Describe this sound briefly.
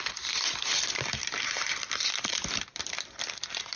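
A printed paper cheese wrapper being crinkled and torn as hands unwrap it and peel back its labelled flap: a continuous run of crackles with a few louder snaps.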